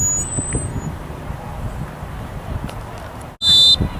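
Wind buffeting the microphone, then a short, loud, shrill referee's whistle blast near the end, signalling kickoff.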